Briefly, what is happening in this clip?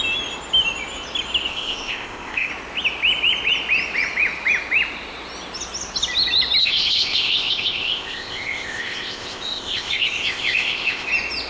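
Several songbirds singing at once: overlapping rapid trills and chirping phrases, going on and off all through.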